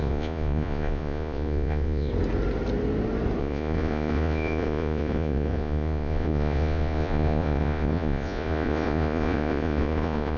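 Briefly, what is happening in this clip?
Wind buffeting the microphone over the running noise of an electric bike being ridden, with a steady hum that drifts slightly in pitch.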